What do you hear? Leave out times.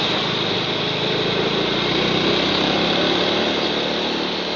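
Motor scooter engine running steadily while riding along a street, with wind rushing over the microphone.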